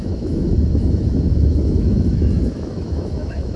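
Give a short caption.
Steady low rumble of a car's engine and tyres heard from inside the moving car's cabin, with faint voices at times.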